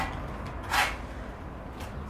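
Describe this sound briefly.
Mason's trowel scraping over brickwork in short, irregular strokes.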